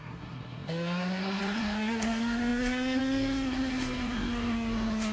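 Honda CB650R's inline-four engine idling, then about a second and a half in the sound jumps to the engine pulling under way at higher revs, its note rising a little and easing off again.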